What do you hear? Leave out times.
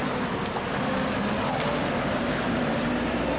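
Nissan Navara 4x4 ute's engine running as it crawls through a shallow rocky creek crossing, its pitch rising and falling with the throttle, with tyres and water splashing.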